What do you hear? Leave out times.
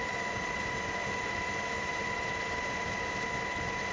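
Steady helicopter noise heard from on board: a dense drone from the engine and rotor with a constant high turbine whine.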